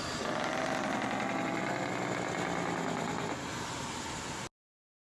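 A loud engine running with a fast rattling pulse, easing a little near the end. It starts and stops abruptly, about four and a half seconds long.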